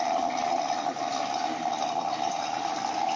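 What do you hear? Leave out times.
Steady running and trickling water circulating through a small aquaponics system, with pumped water splashing through the tank and clay-pebble grow bed.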